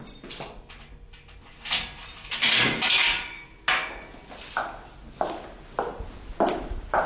Braunschweig Amtsgericht, Gang im Gefängnistrakt, rec 2004